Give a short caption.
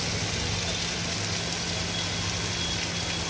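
Heavy rain pouring steadily onto a wet street, with the engines of passing auto-rickshaws and scooters running underneath.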